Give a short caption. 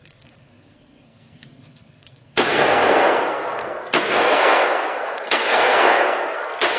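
Smith & Wesson Model 686 .357 Magnum revolver firing heavy 180-grain hard-cast loads.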